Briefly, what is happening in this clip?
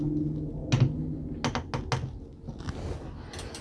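Small, scattered clicks and taps of a metal hex key and small screws being handled against a 3D printer's plastic hotend carriage.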